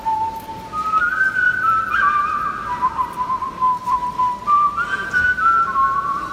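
A person whistling a slow solo tune: long held notes that step up and back down, with a slight waver on the lower held notes.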